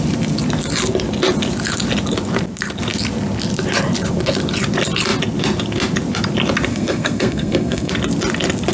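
Chewing a big mouthful of chocolate cream cake topped with fresh strawberries, close to the microphone: many small, sharp, irregular mouth clicks.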